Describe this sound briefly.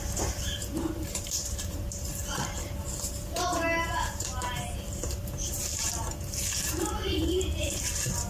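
Fingers squeezing and rubbing chopped red onion and dried red chillies together against a plate: faint, intermittent rustling and squishing. Faint voices are heard now and then behind it.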